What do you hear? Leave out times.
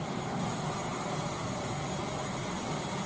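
ATR 72 turboprop engine running steadily at ground idle with its propeller stopped, a continuous hum with a high whine over it, as in the type's hotel mode at the gate.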